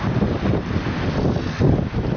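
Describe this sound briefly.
Storm wind buffeting the microphone with a ragged low rumble, over the rushing noise of heavy surf that swells and fades.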